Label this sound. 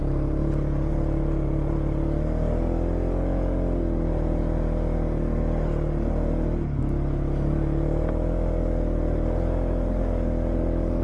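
ATV engine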